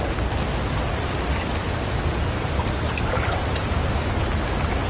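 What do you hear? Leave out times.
Crickets chirping in a regular, even rhythm over a low steady hiss of night ambience, with a few faint ticks.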